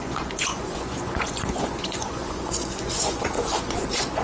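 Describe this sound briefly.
A person chewing and biting roast lamb meat close to the microphone, with many small wet mouth clicks and occasional crunches.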